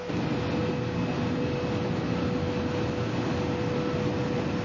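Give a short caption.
TGV high-speed test train running at about 570 km/h.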